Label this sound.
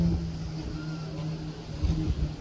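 ship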